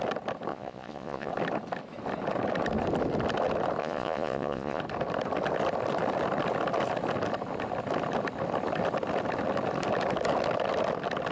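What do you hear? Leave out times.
Steady riding noise from a bicycle rolling at low speed, wind and road rumble picked up by a camera mounted on the bike.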